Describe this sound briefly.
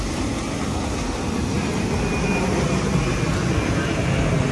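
Jet airliner flying low overhead, a steady engine noise that slowly grows louder.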